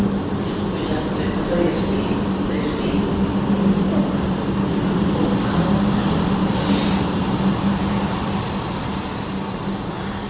Lamač, Slovenská republika - Ladies chatting in the waiting room of the train station Bratislava-Lamač
Actually they seemed as if using the waiting room as a chat room during wintertime. One of them was treating a thin plastic bag with her hands.
29 November 2012, ~10:00